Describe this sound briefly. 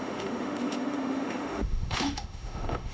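Akai reel-to-reel tape deck being loaded and started.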